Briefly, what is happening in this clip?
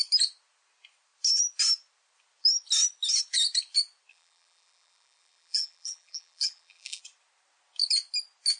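Mouse squeaks: short, very high-pitched squeaks in quick runs of several, repeated in about five bursts with silent gaps between.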